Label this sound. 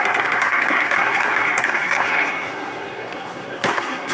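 table tennis ball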